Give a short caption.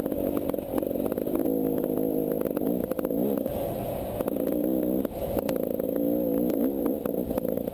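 Beta 300 RR two-stroke dirt bike engine under load, revving up and falling back again and again as the throttle is worked, its pitch rising and dropping with each burst.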